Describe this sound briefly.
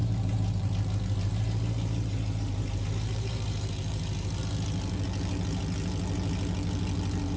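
LS3 6.2-litre V8 breathing through newly fitted Kooks headers, idling just after starting.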